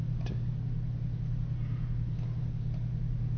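A steady low hum in the background of a desktop screen recording, with a few faint clicks from working the computer mouse.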